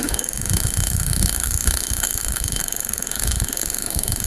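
A spinning reel working under a hooked fish, with a fine, rapid ticking, over low, uneven rumbling.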